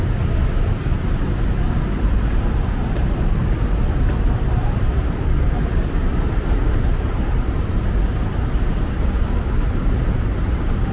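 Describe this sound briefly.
Steady road traffic noise: a continuous low rumble of passing vehicles, with no single event standing out.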